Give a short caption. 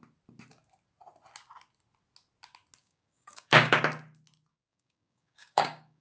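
Hard plastic surprise egg being handled and opened.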